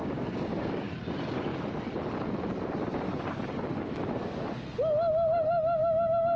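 Motorcycle engine running at road speed with wind rush on the microphone. About four and a half seconds in, a horn sounds loudly as one steady tone with a slight waver for about two seconds, then stops.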